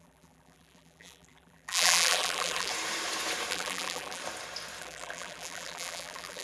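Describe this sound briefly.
Ground green masala paste of onion, coriander and green chilli hitting hot oil in an aluminium pot.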